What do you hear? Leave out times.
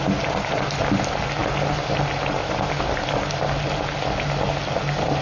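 Food sizzling and crackling in hot frying oil.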